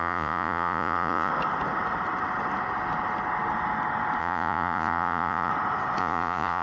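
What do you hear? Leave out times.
H0-scale model train running on the track: a steady whir of the motor and gearing with the rolling of the wheels, and faint clicks now and then.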